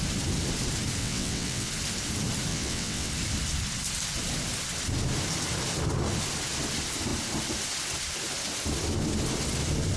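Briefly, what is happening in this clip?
Thunderstorm with rolling thunder rumbling low throughout.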